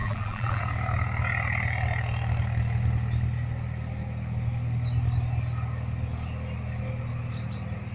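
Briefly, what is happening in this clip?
A steady low motor-like hum runs throughout.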